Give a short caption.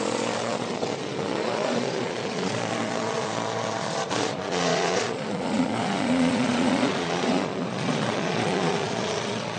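Demolition derby trucks' engines revving hard, rising and falling in pitch over and over as the trucks accelerate and back up, with several engines running at once.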